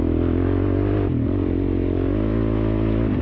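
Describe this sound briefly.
Quad bike engine running under load and revving up and down as it rides over a rutted mud track, with rattling and clatter from the machine.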